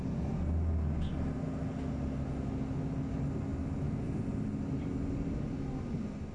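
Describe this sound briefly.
Inside a MAN 18.310 HOCL-NL compressed-natural-gas city bus with a Voith D864.4 automatic gearbox: the engine and drivetrain give a steady low drone.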